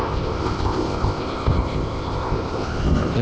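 Water rushing steadily out of a corrugated metal culvert pipe into a river.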